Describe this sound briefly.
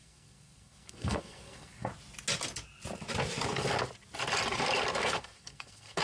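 Small plastic toys clicking and rattling against each other and the cardboard as they are handled and rummaged through in a cardboard box. The clatter comes in irregular bunches.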